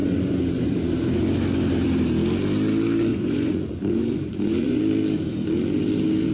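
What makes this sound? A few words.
ATV engine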